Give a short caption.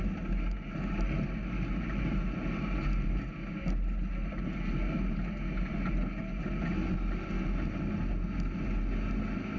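Sand rail buggy's engine running hard and steady while the buggy drives across sand.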